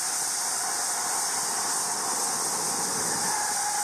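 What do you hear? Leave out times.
RUD-14 small rocket engine burning gaseous oxygen and ethanol in a static test firing.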